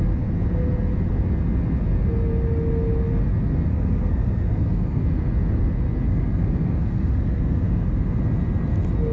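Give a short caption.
Cabin noise inside a jet airliner taking off.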